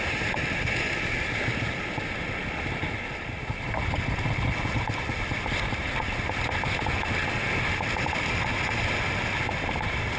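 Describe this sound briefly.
Surf breaking and washing over jetty rocks, a steady rush of water.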